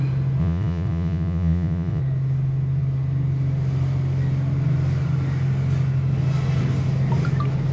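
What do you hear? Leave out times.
A steady, loud low hum.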